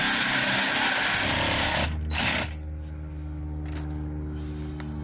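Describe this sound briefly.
Cordless reciprocating saw cutting through a seized steel clevis bolt on a lower control arm, a dense rasping saw noise.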